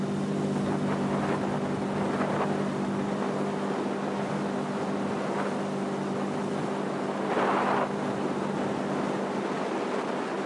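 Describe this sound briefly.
Motorboat engine running steadily at cruising speed, a constant drone over the rush of water and wind on the microphone.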